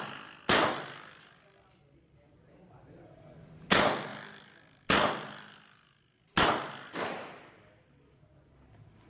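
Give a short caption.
HK MP5 9mm submachine gun fired in semi-auto, single shots: five sharp reports at uneven spacing, each ringing off briefly, with a fainter report just after the last.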